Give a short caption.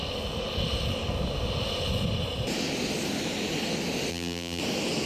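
Turbine aircraft engine running steadily with a high whine over a rumble.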